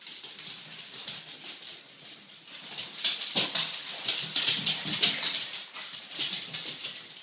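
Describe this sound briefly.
Several Yorkshire terriers scampering on a laminate floor, their claws clicking and scrabbling in quick, irregular runs, with occasional dog whines.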